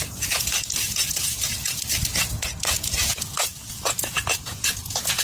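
A knife breaking open and scraping through a baked salt crust over crabs, the salt crunching in quick, irregular crackling clicks.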